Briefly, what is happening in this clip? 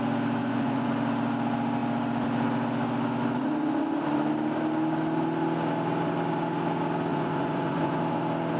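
A 6.2-litre LS3 V8 with an aftermarket TSP 231/236 cam, in a C5 Corvette on a chassis dyno, running under load at a steady engine speed.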